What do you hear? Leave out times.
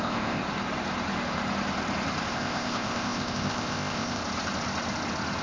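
Ford F-450 Super Duty dump truck's engine running.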